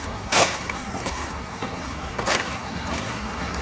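Footsteps on a paved path: a few soft steps at walking pace, the loudest about half a second in, over faint outdoor background noise.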